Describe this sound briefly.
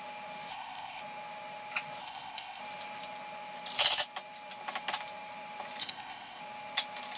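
Workshop handling sounds as pine boards are set in place and one-handed trigger bar clamps are slid on and squeezed tight: a scattered series of clicks, knocks and short squeaks.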